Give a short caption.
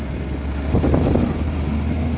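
Volvo crawler excavator's diesel engine running steadily under load as its bucket digs into rocky soil.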